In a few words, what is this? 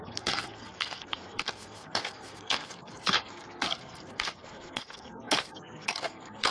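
hoe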